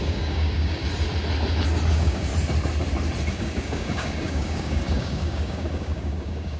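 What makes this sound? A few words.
freight train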